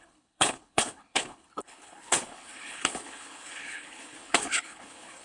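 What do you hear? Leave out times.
Cleaver chopping duck meat on a round wooden chopping block: about ten sharp, unevenly spaced knocks, some in quick pairs.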